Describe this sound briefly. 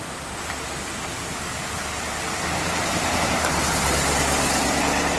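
A 1960 Ford Thunderbird with its 352 cubic-inch V8 driving past.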